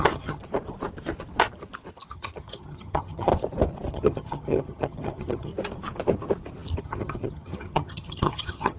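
Close-miked biting and chewing of wet chalk: a dense run of irregular crunches and crackles, with several sharper bites standing out.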